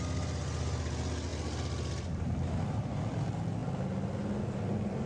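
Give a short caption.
Engine of a lifted Ford pickup mud truck on tractor tyres running as it drives on dirt.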